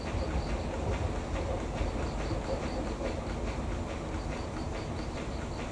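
Small diesel rail switcher running slowly in a yard: a steady low engine rumble with irregular clatter of wheels on the track.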